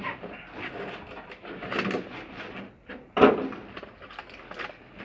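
Handling noise of a phone pressed against a fleece jacket sleeve: fabric rustling with scattered knocks, the loudest a sharp knock about three and a half seconds in.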